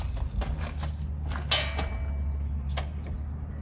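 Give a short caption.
Plastic clamp-on current sensors being clipped around the main feed wires in a breaker panel: a handful of sharp clicks and snaps.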